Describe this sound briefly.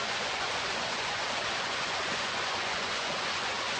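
Steady rain falling, an even unbroken hiss.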